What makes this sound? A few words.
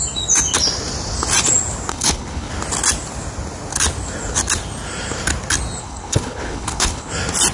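knife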